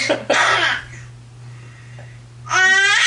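A baby screaming in shrill, high-pitched squeals: one long squeal, then a short harsher cry just after half a second in, a pause, and another rising squeal near the end.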